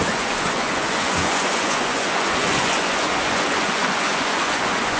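Rushing white water of a river rapid, heard close up from an open canoe running through it, with gusts of wind buffeting the microphone.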